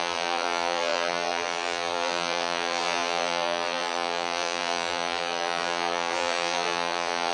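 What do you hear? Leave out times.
Steady, even industrial background noise in a packaging plant.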